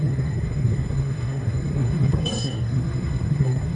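Otis hydraulic elevator car descending, a steady low hum of the ride. A short high beep sounds about two and a half seconds in as the car passes a floor.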